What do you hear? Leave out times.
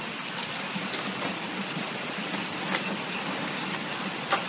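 Steady city street noise with a low engine hum running under it, broken by a few sharp knocks.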